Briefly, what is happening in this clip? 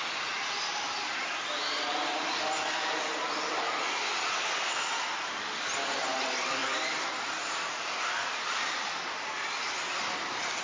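Several electric 4WD off-road RC cars racing: their motors whine in quick, repeated rising and falling glides as they accelerate and brake, over a steady hiss.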